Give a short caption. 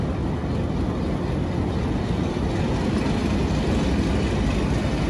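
Diesel-electric locomotive hauling a passenger train past at close range, its engine running loud with a heavy rumble. It grows steadily louder as it comes alongside, with the coaches following behind it.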